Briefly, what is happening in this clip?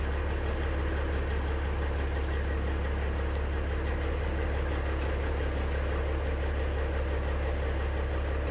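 2006 Peterbilt 379's diesel engine idling steadily with a deep, constant drone.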